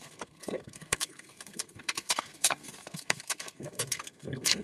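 Irregular sharp clicks and knocks of hand-tool work: a screwdriver and metal fittings tapping and scraping as a carpenter works on the floor, with faint voices in the background.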